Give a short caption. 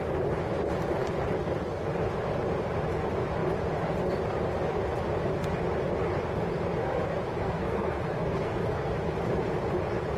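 Long Island Rail Road train running at speed, heard from inside a passenger car: a steady rumble and rail noise with occasional sharper clicks from the wheels on the track.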